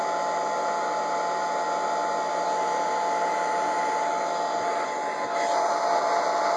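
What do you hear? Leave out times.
Hot Tools Professional hair dryer running steadily, a motor whine over the rush of blown air as it heats a plastic toy part.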